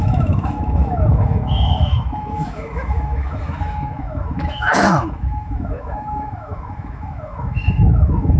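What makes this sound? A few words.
crowd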